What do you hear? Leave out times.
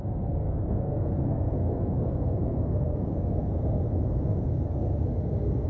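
Fireworks display.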